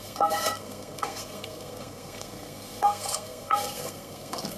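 Wooden spoon scraping cooked mince out of a metal frying pan into a glass dish, with a few sharp knocks of spoon and pan that ring briefly, the loudest about half a second, three seconds and three and a half seconds in.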